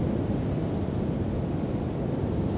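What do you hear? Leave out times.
Mediterranean surf washing on the shore with wind on the microphone.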